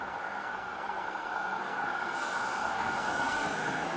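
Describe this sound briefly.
Electric trams running with street traffic.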